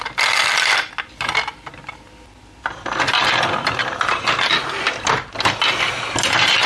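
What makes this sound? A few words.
marble run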